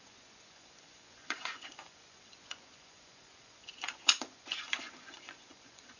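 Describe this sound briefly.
Small 3D-printed plastic model-car parts clicking and rattling as they are handled and fitted together, in scattered clusters of light taps and scrapes.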